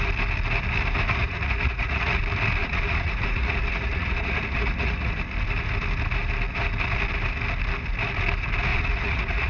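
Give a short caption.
Steady wind and road noise of a BMW R1200GS motorcycle cruising at an even highway speed, with the engine's low drone underneath and wind buffeting the camera's microphone.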